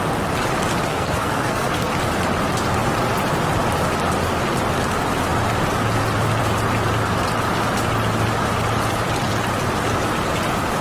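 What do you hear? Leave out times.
Steady rain falling on trees, grass and flood water, an even hiss of drops.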